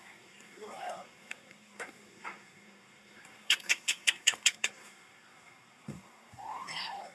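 Ginger kitten meowing twice, each a thin mew that rises and then falls in pitch: one about half a second in, one near the end. In between comes a quick run of about seven sharp clicks, louder than the mews.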